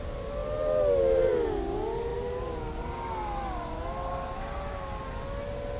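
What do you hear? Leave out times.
FPV drone's electric motors whining in flight, the pitch wavering up and down as the throttle changes. There are several louder swells.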